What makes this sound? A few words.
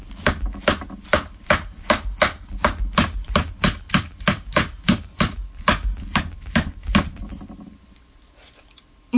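rice paddle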